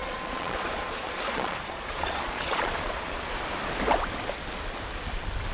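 Small sea waves lapping faintly on a sandy beach, with three soft splashes of water.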